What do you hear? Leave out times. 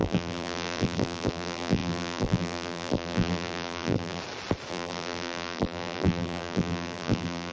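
Backyard aerial fireworks firing continuously: a dense crackling hiss packed with rapid sharp pops.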